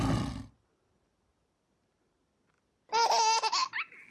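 A loud rushing noise cuts off under a second in, followed by complete silence. About three seconds in, a child's high-pitched voice starts babbling and squealing without clear words.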